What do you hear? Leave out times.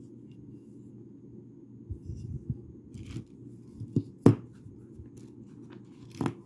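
Lego bricks being handled and pressed together.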